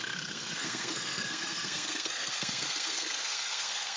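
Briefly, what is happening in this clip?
Electric drill driving a homemade wooden apple scratter, its motor whining steadily while it crushes a hopperful of apples with a coarse grinding rattle.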